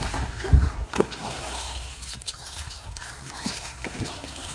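Water trickling and lapping against an inflatable boat being rowed, with a soft low knock about a second in.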